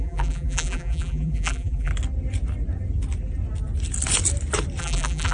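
Scattered small clicks and crinkling rustles of fingers handling adhesive TENS electrode pads and their thin lead wires while plugging them into the unit's leads, with a denser rustle about four seconds in, over a low steady hum.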